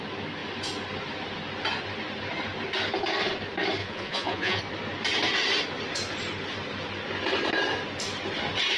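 Hollow silver ritual pieces (conch, chakra and rods) being handled, clinking and scraping against each other in several short bursts over a steady background hum.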